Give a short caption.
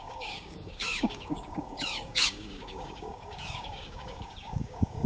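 Wild birds calling and chirping in dry bush, over a lower call that repeats steadily the whole time.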